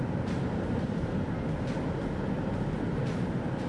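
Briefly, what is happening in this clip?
Interior noise of a 2016 Volvo XC90 D5 cruising flat out at about 220 km/h in seventh gear: a loud, steady rush of wind and tyre noise over the drone of its four-cylinder diesel held at about 3,500 rpm.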